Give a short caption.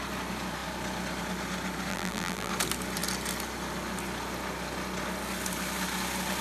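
Engine of a pitman-arm log splitter running steadily while logs are split, wood cracking and splintering.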